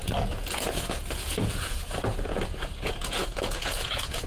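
A cardboard trading card box being handled and opened, with light taps of the cardboard and crinkling of the plastic-wrapped pack inside. A few sharper taps stand out near the start and about one and a half and two seconds in.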